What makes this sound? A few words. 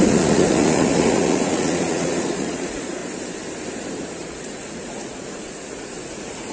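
surf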